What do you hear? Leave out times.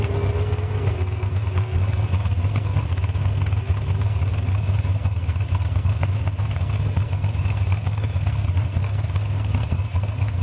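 Super Pro bracket dragster engine idling with a steady low drone.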